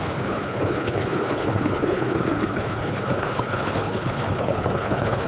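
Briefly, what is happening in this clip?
Roco HO-scale model train, an NS 1100 electric locomotive hauling coaches, running along the layout track with a steady rolling hum and frequent sharp clicks from the wheels on the rails.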